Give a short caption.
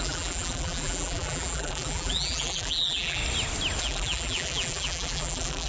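Outdoor ambience of birds calling.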